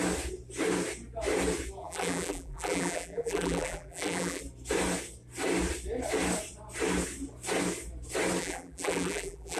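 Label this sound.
washing machine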